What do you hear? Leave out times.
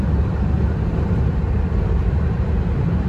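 A car driving, its road and engine noise a steady low rumble.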